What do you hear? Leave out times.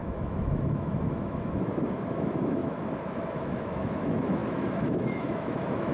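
2TE116 twin-section diesel freight locomotive running under heavy load as it approaches, its engine drone growing steadily louder.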